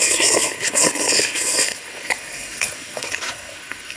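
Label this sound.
slurping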